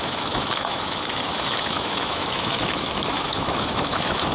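Riding noise from a mountain bike rolling down a dirt and gravel track: a steady crunching of the tyres on loose ground, with scattered small clicks and rattles from the bike over the bumps.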